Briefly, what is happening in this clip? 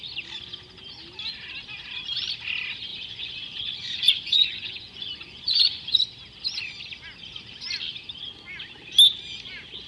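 A chorus of birds chirping and calling, with many short, sharp notes overlapping continuously.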